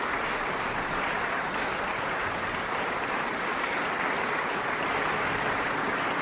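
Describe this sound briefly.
Concert audience applauding in a large hall, steady, dense clapping after the performance.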